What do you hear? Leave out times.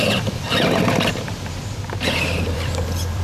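Tamiya CR-01 scale RC crawler's electric motor and gearbox whining in short, irregular bursts as it is driven over logs, roots and bark, its tyres scrabbling on wood and dirt.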